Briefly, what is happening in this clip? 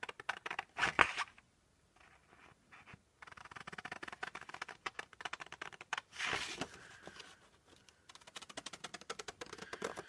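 Paper being handled and rustled in spells of fine, dense crackling.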